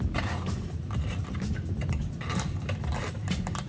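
Irregular soft taps, clicks and rustles of a cardboard peach mango pie sleeve being squeezed, shaken and picked at, with the pie stuck inside it.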